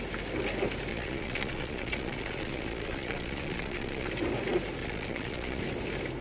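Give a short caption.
Rain hitting a car's windshield and body as a dense run of small ticks over steady engine and tyre noise on a wet road, heard inside the cabin.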